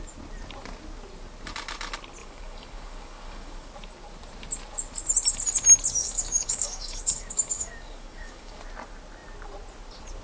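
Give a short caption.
Tawny antpitta bathing in a shallow puddle, fluttering its wings in the water in three main bouts of splashing.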